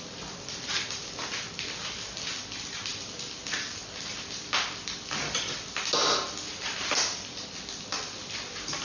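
Kitchen clatter: scattered knocks and clinks of dishes and utensils, the loudest a sharp knock about five and a half seconds in, with another about a second later.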